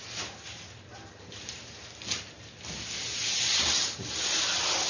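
A few light knocks, then from about three seconds in a loud, steady scraping hiss: a large cardboard mower box being slid across a bare concrete floor.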